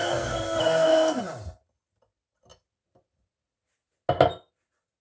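Small handheld electric frother whipping coffee, sugar and a little water, its motor running steadily and then winding down in pitch as it is switched off about a second in. A single knock about three and a half seconds in.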